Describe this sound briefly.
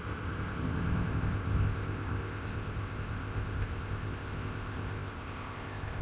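Large diesel farm tractor engines running at steady revs, with a steady mechanical whine over the engine note.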